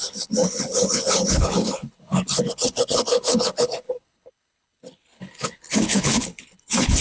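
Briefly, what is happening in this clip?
Lemongrass leaves scrubbed hard against the inside of a wooden beehive box: rapid rasping back-and-forth rubbing strokes.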